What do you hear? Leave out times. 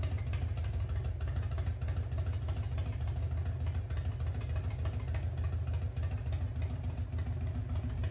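1994 Harley-Davidson Heritage Nostalgia's carbureted Evolution 1340 cc V-twin running at a steady idle through Samson exhaust pipes.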